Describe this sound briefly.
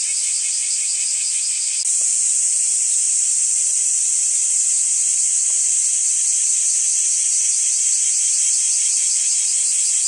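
Loud, steady chorus of insects.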